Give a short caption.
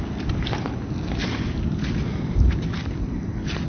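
Footsteps on sand, soft and irregular, over a low steady rumble.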